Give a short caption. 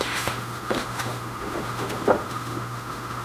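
Glossy paper insert and folded poster being handled and unfolded, rustling and crackling.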